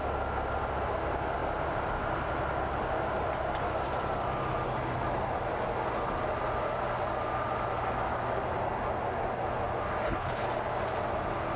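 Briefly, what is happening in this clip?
Steady, loud running noise inside a New Flyer DE60LF hybrid articulated bus under way, from its Caterpillar C9 diesel and GM-Allison EP50 hybrid drive.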